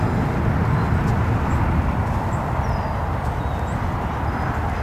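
Steady outdoor wind noise rumbling on the microphone, with a few faint, high, short chirps.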